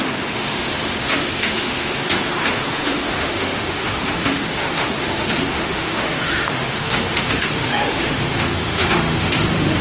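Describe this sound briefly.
Steady hiss and scattered crackles of fat and baste sizzling on a whole pig spit-roasting over charcoal as it is brushed.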